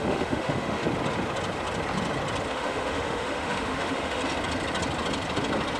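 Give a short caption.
Class 33 diesel locomotive, its Sulzer eight-cylinder engine running steadily as it moves slowly past on its own, with light wheel noise on the rails.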